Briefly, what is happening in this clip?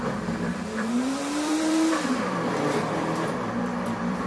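Pampered Chef cooking blender motor running on its grind setting through a thick cream cheese and cocoa mousse mixture.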